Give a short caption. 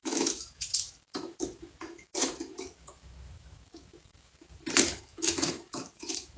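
K'nex plastic rods and connectors clicking and rattling as they are snapped together by hand: faint, irregular clicks.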